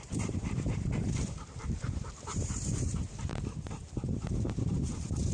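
Dog panting in rapid breaths close to the microphone, with a few sharp clicks of footsteps on rock.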